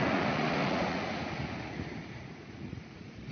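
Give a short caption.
Ocean surf.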